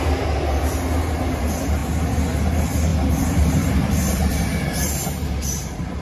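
EMR Class 222 Meridian diesel multiple unit running through the station: a steady low rumble of its underfloor engines and wheels with a regular clatter of bogies over the rail joints. The noise cuts off suddenly near the end, leaving only faint wind.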